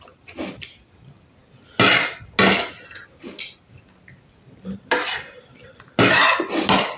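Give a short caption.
Metal spoons scraping and clinking against china plates and a serving dish, in short, irregular bursts.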